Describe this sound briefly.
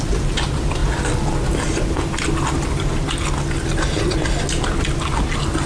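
Close-miked chewing and biting of a hand-eaten meal of rice, pork and raw greens, with wet mouth sounds and occasional crunches. A steady low hum runs underneath.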